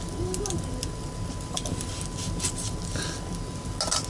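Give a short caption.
Raw meat being cut by hand with a curved sickle blade over steel plates: a few light clicks and clinks of blade and pieces against the metal.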